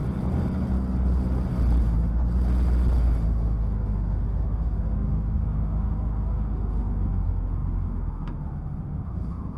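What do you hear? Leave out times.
2005 Dodge Neon race car's 2.0 single-cam four-cylinder engine running at low speed, heard from inside the car.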